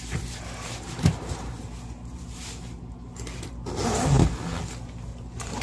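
Zipper on a fabric beanbag chair being pulled in a few short rasps, with handling noise; the loudest rasp comes about four seconds in.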